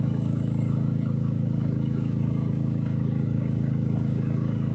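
An engine aboard the boat running steadily: a loud, even low hum that does not change.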